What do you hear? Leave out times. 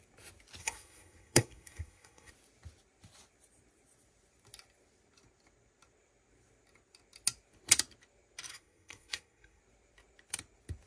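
Plastic Lego pieces clicking and tapping as they are handled and pressed together, in scattered clusters of sharp clicks with short pauses between.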